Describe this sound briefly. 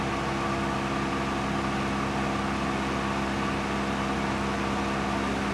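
Engine running at a constant speed: a steady drone with several held tones and no change in pitch or loudness.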